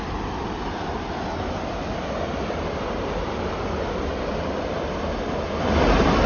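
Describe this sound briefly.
Rushing water of a river cascading over rocks in a steady, even rush.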